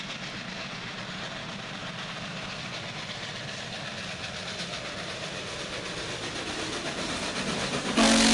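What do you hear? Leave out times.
Steam locomotive 734, a 2-8-0, working up a steep grade with its train, its noise growing louder as it approaches.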